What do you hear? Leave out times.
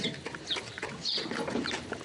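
Hooves of a pair of carriage animals clip-clopping at a walk on a packed dirt street, with frequent short high chirps throughout.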